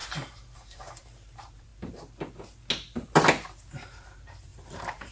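Scattered faint clicks and knocks of plastic push-pin retainer clips being fished out of a cardboard box and pressed into a plastic inner fender liner, the loudest pair a little past halfway.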